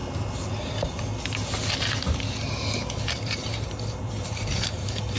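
Twin fuel pumps of a 1989 Mercedes 560SEC humming steadily, run with the fuel pump relay jumped, with a few light clicks and scrapes of a phone being handled close to the microphone.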